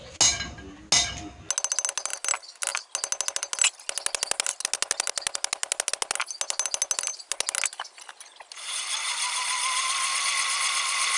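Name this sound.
blacksmith hammering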